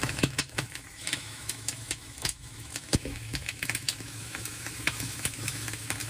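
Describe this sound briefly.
Egg omelette sizzling steadily in a square egg-roll pan over a gas flame, with wooden chopsticks tapping and scraping against the pan as the egg is rolled up.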